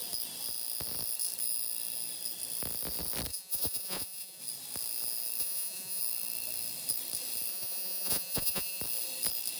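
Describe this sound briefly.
Handheld fiber laser cleaning system at work.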